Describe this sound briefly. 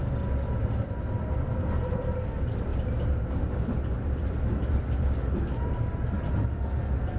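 A Tatra T3 tram heard from inside while under way: a loud, steady low rumble of wheels on rail with occasional clicks, and whining tones that rise and fall as it speeds up and slows.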